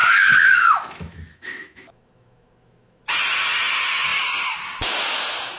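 A person screams once, high and loud, for about a second at the start. After a short quiet, a loud steady hiss starts and runs for about two and a half seconds, broken by a sharp knock near the end.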